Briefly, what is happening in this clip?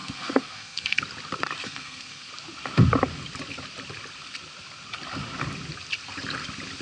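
Kayak paddled through floodwater: paddle strokes splashing and dripping, with scattered sharp knocks.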